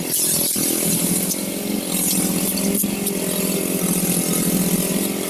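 A small engine running steadily at an even pitch, with scattered sharp crackles over it.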